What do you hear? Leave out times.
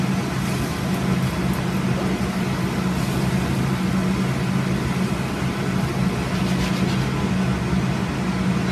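Steady low hum of a kitchen ventilation fan over the sizzle and steam of vegetables cooking in chicken broth in a stainless skillet, stirred with a silicone spatula.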